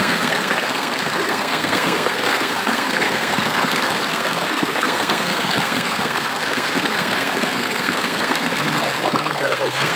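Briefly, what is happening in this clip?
Steady rushing of a shallow rocky stream.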